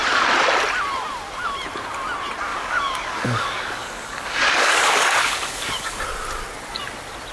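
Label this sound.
ocean waves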